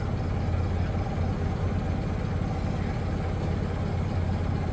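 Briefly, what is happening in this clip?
Boat engine running steadily, with a low, even hum.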